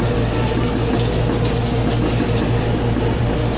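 Steady low hum with a light background hiss and no distinct sound events.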